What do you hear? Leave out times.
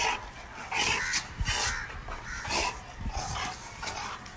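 Rottweiler growling as it plays rough, among a steady run of scuffles and knocks.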